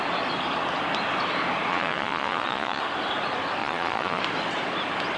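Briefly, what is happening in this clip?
Steady outdoor background roar, like distant traffic.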